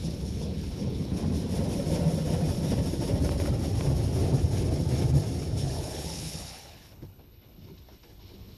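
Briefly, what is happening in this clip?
Petit Accutrac 360i touchless car wash's high-pressure water jets drumming on the car's body and glass, heard from inside the cabin.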